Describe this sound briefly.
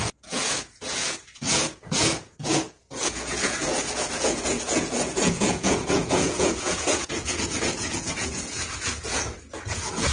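Steel wire brush scrubbing rust off a refrigerator's sheet-metal body.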